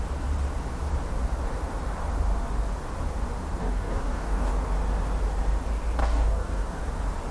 Husemannstraße, Berlin, Germany - Night, spring, conversation
Sidestreet, Berlin, three people conversation, doors slammed, quiet night